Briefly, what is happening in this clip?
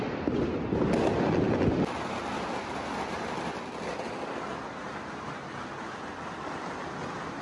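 Strings of firecrackers going off in a continuous rapid crackle of pops.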